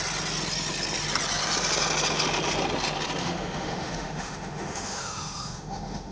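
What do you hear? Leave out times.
Radio-controlled truck driving on the dirt track.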